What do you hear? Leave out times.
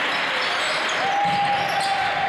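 Basketball game sound in a gym hall: a ball bouncing on the hardwood floor under a steady mix of indistinct shouting from players and spectators, all echoing off the hall.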